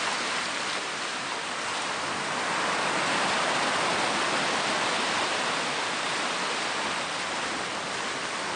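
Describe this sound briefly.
Ocean surf: waves washing and breaking in a steady hiss that swells and eases.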